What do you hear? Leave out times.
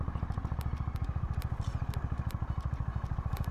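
Honda H'ness CB350's air-cooled single-cylinder engine running steadily at low riding speed, its firing pulses coming in an even, rapid beat. Scattered sharp ticks of gravel under the tyres sound over it.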